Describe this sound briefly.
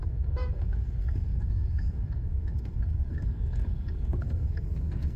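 Steady low rumble of a car driving, heard from inside the cabin, with faint short horn toots from the surrounding street traffic.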